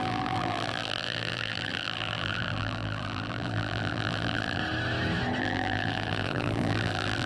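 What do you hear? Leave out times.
Holden VN Commodore SS V8 held at high revs in a burnout, the revs rising and falling, with the spinning rear tyres screeching against the pad.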